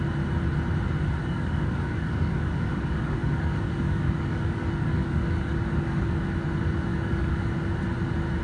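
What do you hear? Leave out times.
Jet airliner cabin noise while taxiing with the engines at idle: a steady low rumble with a constant hum and a few faint steady whining tones above it.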